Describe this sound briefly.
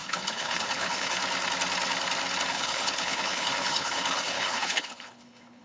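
1949 Pfaff 332-6 sewing machine running at full speed through ten layers of heavy denim, its rapid stitching steady and unslowed by the thickness.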